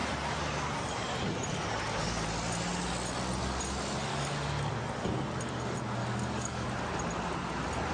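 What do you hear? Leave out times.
Road traffic: cars passing and running at a street intersection, a steady rush of tyres and engines with a low engine hum.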